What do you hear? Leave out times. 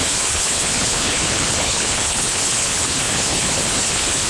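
Loud, steady rush of airflow buffeting an action camera mounted outside a light aircraft in flight, an even hiss that is strongest in the treble.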